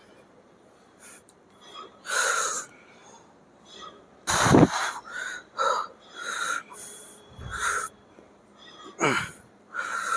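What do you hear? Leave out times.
A man's heavy, forceful breathing.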